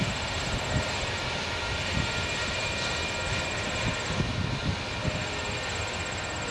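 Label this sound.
freight train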